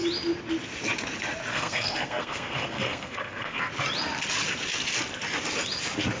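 Two dogs play-fighting: panting and short dog vocalizations over scuffling of paws on dry leaves and dirt.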